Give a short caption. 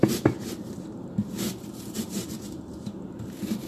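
Chef's knife cutting into an onion on a plastic cutting board: scattered crisp clicks and knocks as the blade slices through the onion and taps the board, with quiet gaps between them.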